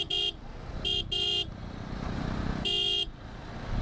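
Motorcycle horn sounding five times: two quick short beeps, another pair about a second later, and one longer blast near the end. It is honking at the slow bike ahead to make way, over the steady noise of engine and wind while riding.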